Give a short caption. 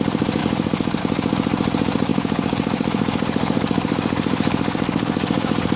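Circular sawmill running: the engine drives the big circular saw blade with a fast, steady pulse while the blade cuts through medang timber, throwing sawdust.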